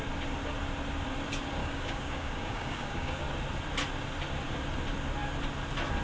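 Running sound inside a Seibu 301 series resistance-controlled electric motor car: a steady rumble of wheels and motor on the rails, with a few sharp ticks about two and a half seconds apart.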